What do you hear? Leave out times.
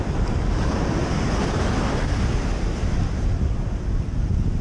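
Wind buffeting the microphone over the steady wash of ocean surf breaking on the beach.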